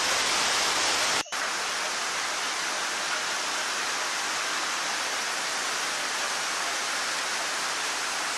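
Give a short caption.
Steady roar of the Iguazu waterfalls, a dense rushing of falling water, with three brief gaps where one shot cuts to the next.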